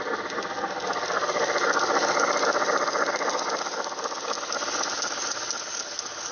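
Garden-scale model train cars rolling past close by, their wheels rattling and clicking on the rails, loudest about one and a half seconds in and easing off after.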